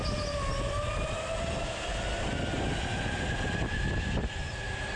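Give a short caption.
Go-kart heard from onboard while driving: a whine that rises and falls with speed through the corners, over steady tyre and track rumble.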